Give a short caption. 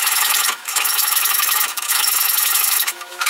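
Hand file rasping on a metal pipe held against a vise, cutting keyway grooves.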